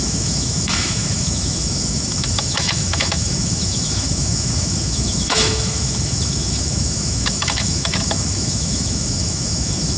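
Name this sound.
air rifle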